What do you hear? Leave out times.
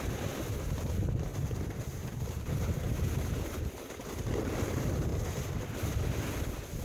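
Wind rushing over the microphone of a camera carried while snowboarding downhill, mixed with the scraping hiss of the snowboard sliding over snow. The level rises and dips as the speed and wind change.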